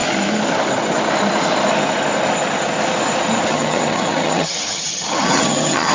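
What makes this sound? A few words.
truck engine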